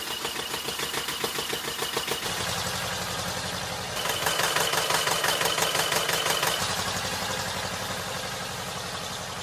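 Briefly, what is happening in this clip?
A motor running with a rapid, steady rhythmic chugging, its level stepping up and down several times.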